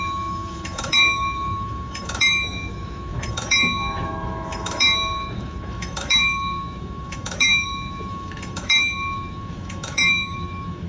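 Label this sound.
train bell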